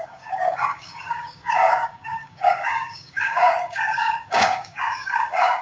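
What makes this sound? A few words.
dog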